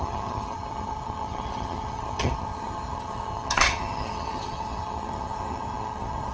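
Steady electrical hum, with two brief clicks or knocks: a faint one about two and a half seconds in and a louder one a little under four seconds in.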